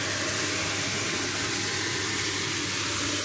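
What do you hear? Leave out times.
Steady mechanical hum: an even low drone under a hiss that does not change, as of a motor running.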